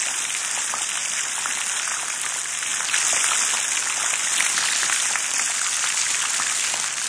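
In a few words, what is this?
rain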